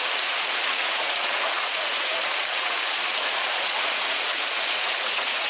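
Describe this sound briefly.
Hail and heavy rain falling on tarmac and parked cars: a dense, steady hiss with a constant scatter of short knocks from hailstones striking.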